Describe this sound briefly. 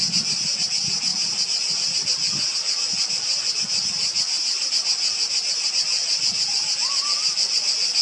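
A dense chorus of insects shrilling steadily and high-pitched, without a break.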